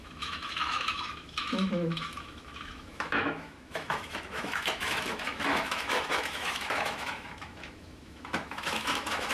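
Sipping an iced drink through a plastic straw, then a glass set down on the countertop with a sharp knock a little before halfway. After that come two stretches of quick clicking, clattering and rattling as things are handled at the counter.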